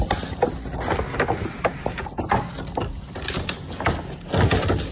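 A run of irregular clicks and knocks, several a second, from small objects being handled, with one louder knock about two seconds in.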